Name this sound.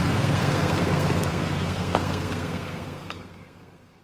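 car engine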